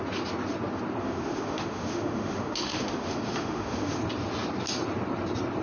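Steady low room hiss with two short, sharp clicks, one about two and a half seconds in and a louder one about four and a half seconds in.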